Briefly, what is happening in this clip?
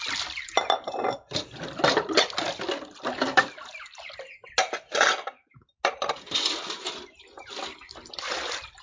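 Water splashing and sloshing in a bucket with dishes and utensils clinking, in irregular bursts, as pots and bowls are washed by hand.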